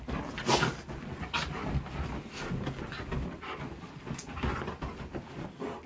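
Siberian Husky and Shiba Inu puppy play-fighting on a bed: dogs panting and scuffling, with irregular rustles and soft thumps on the bedding.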